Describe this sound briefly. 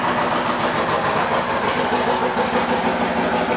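2006 Harley-Davidson Electra Glide Classic's V-twin, fitted with a Screaming Eagle air cleaner, being started: a couple of clicks and a faint whine.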